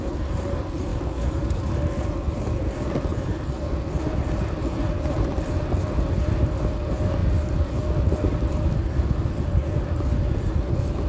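Bicycle rolling along a paved path, picked up by a phone mounted on its handlebar: steady tyre rumble and road vibration with a constant hum.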